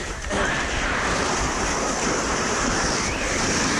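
Steady rushing wind across the microphone, getting louder about half a second in and continuing at an even level.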